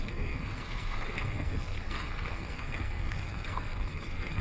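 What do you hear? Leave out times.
Water lapping and splashing around a kayak as it is paddled through a light chop from behind, with soft irregular paddle splashes and a low wind rumble.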